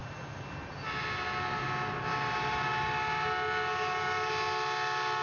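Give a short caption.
Caltrain F40PH-2 diesel locomotive sounding a long, multi-note air-horn chord as it approaches. The horn drops in pitch as the locomotive passes, and the loud rush and clickety-clack of the passenger train running through without stopping follows.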